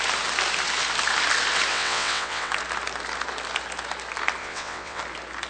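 Audience applauding, the clapping strongest about one and a half seconds in and thinning out toward the end.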